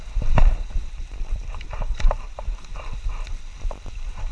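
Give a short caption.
Footsteps crunching and scraping over loose rock and gravel, with brush brushing past and knocks from the handheld phone; the steps are irregular, with a few louder knocks.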